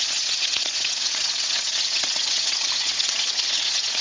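Pieces of fresh pike sizzling steadily in oil in a hot frying pan, a constant hiss flecked with fine crackles.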